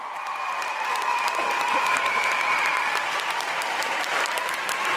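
Audience applauding, the clapping fading in and swelling louder, with a few held cheers above it.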